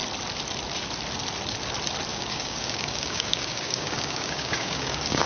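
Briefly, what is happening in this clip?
Water dripping and trickling from a rock overhang onto stony ground.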